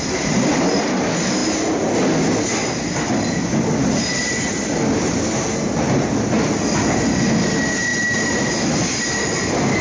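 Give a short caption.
R42 subway train pulling into an underground station.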